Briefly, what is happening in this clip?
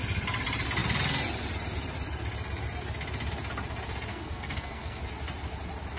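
JCB 30 Plus mini excavator's diesel engine running as the operator works the boom and bucket.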